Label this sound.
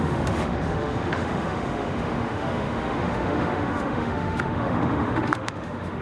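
traffic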